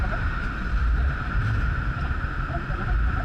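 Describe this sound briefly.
Muffled low rumble of idling traffic with a steady hiss, picked up through the camera's waterproof housing.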